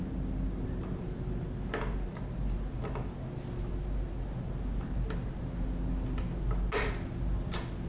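Scattered light metallic clicks and taps from a hand tool and the cam gear being fitted onto the cam chain of a Honda Monkey's cylinder head, with a sharper click about six and a half seconds in. A low steady hum runs underneath.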